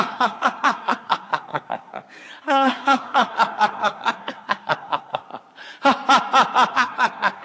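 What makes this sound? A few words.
laughter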